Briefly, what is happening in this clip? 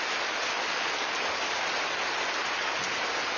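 An audience applauding.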